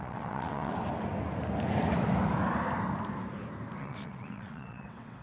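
A car driving past on the road, its engine and tyre noise swelling to a peak about two seconds in, then fading away.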